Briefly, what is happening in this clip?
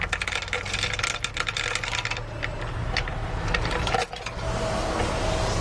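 Heavy tow truck's diesel engine idling steadily.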